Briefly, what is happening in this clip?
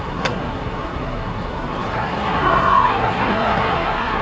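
Road traffic going by.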